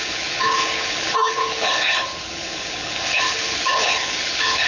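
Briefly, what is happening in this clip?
A utensil turning frying meat, carrots and onions in a cast-iron pot, with a steady sizzle and a few scrapes.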